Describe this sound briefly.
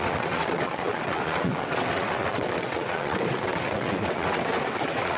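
Firecrackers packed in a burning Ravana effigy going off in a dense, continuous crackle of bangs.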